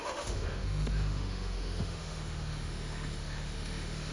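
BMW X3 engine starting: the starter cranks briefly, the engine catches and flares in revs about a second in, then settles to a steady idle.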